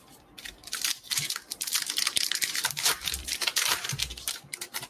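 A foil trading-card pack being torn open by hand: dense crinkling and tearing of the wrapper from about a second in until near the end.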